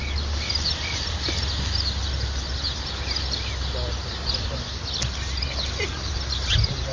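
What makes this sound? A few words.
bird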